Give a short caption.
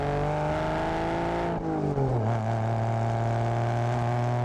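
Porsche Boxster engine through a tuned exhaust, pulling and easing off on a climbing road: the engine note climbs, drops sharply at gear changes, sinks as the car slows and climbs again, several times over.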